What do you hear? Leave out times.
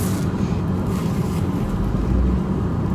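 A banana being peeled by hand.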